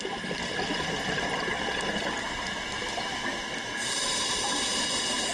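Scuba diver breathing, heard underwater: bubbly gurgle of exhaled air, then a hiss from the regulator on an inhale lasting about a second and a half, starting about four seconds in.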